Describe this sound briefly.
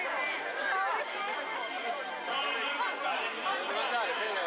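Crowd chatter: many people talking at once in a steady babble of overlapping voices.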